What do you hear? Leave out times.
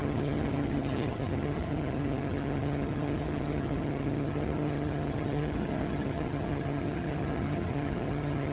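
MTR M-Train electric metro carriage, heard from inside, running and braking into a station.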